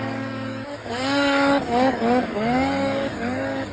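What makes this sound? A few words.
snowmobile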